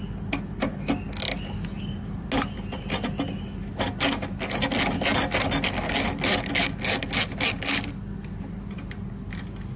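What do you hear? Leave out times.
Socket ratchet clicking as a bolt on a small lawnmower engine is worked loose.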